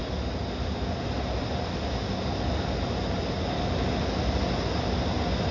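The radial engine of a single-engine biplane transport (a Nanchang Y-5, China's An-2) droning steadily in flight, heard from inside the aircraft as a dense rushing noise with a low engine hum, growing slowly louder.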